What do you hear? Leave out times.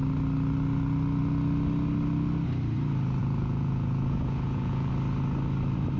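1996 Harley-Davidson XLH883 Sportster's air-cooled V-twin running under way.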